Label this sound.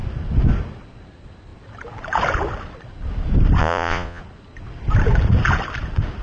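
wading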